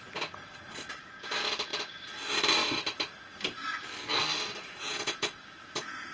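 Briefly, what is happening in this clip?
Sound-fitted Hornby OO-gauge model steam locomotive moving off slowly.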